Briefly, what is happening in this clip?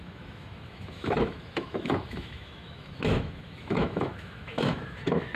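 A Tata Indica Vista's door being swung shut again and again, giving a series of about a dozen knocks and clunks.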